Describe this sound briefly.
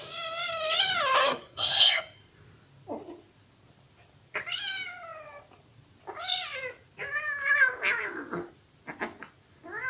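Cats meowing and crying out while a mother cat and her kitten play-fight roughly: about eight drawn-out calls with quiet gaps between them, the first falling in pitch and several wavering.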